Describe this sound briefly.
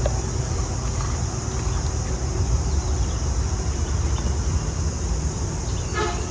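Steady high-pitched insect chorus over a low outdoor rumble.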